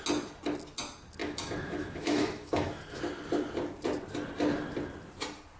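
A run of short metallic clicks and taps, about two or three a second and irregular, from the screws that hold the tumble dryer's top panel being undone.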